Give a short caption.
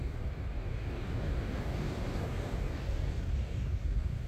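Wind rumbling over the microphone, with the wash of surf breaking on a sandy beach behind it.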